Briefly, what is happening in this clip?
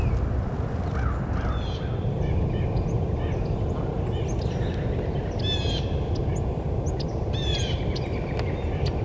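Wild birds calling: scattered short chirps and whistles.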